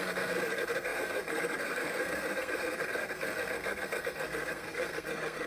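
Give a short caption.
Rotimatic roti maker's kneading drive running with the rotator cup removed, making an abnormal noise over a steady hum. The owner traces the noise to the rotator's bearing and motor, the bearing needing grease.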